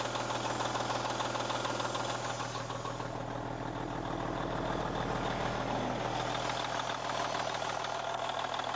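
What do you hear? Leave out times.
Heavy diesel engine of a 1999 Peterbilt 379 semi-truck idling steadily.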